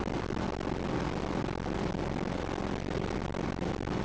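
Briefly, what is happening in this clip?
Sikorsky S-300CBi piston-engined light helicopter in steady cruise flight, heard from inside the cabin: an unbroken drone of engine and rotors under a rush of noise.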